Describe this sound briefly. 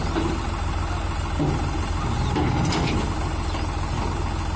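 Preet 3549 tractor's diesel engine running steadily while its hydraulic tipping trolley body comes down.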